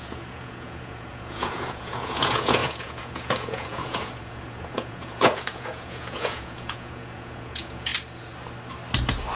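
Cardboard shipping box being cut open and its flaps pulled back, with irregular scraping and rustling of the cardboard and a few sharp clicks, over a steady low hum.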